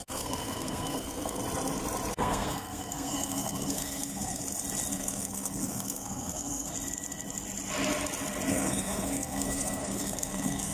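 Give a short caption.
Automatic MIG welding torch running an arc on a steel pipe turning in a chuck, giving a steady crackling hiss of the arc over a low machine hum.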